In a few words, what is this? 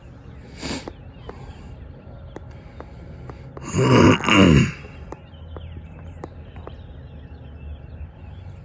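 human voice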